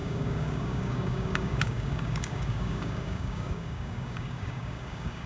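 Steady low rumble of road traffic, with a few sharp clicks about two seconds in.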